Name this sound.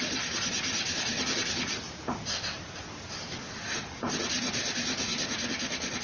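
colored pencil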